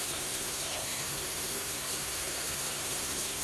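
Small Lego Technic electric motors whirring faintly as they drive the mechanism, under a steady high hiss.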